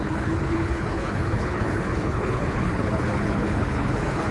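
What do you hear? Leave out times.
Steady, loud rumble of a metro station, with train running noise.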